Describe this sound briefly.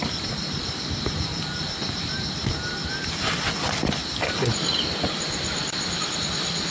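Night insects calling.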